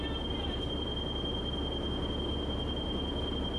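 Cabin sound of a New Flyer D60LFR articulated diesel bus running: a steady low engine and road rumble with a continuous high-pitched whine holding one pitch.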